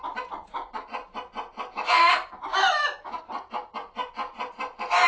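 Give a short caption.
Hens in a hen house clucking in a dense, rapid chatter.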